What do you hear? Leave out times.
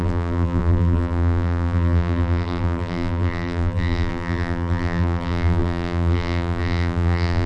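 Birds calling.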